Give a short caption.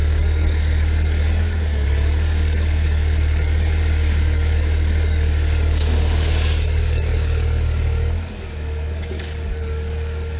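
Bobcat compact excavator working: a steady low diesel drone with a wavering hydraulic whine that shifts as the boom and bucket move.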